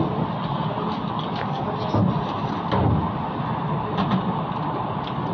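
A drawer of a metal supply cart being slid shut, with a few short knocks and rattles, the loudest about three seconds in, over steady background noise.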